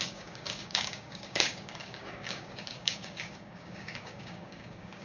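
Small plastic fishing-hook package being handled and opened: scattered faint clicks and crinkles, with a few sharper clicks in the first two seconds.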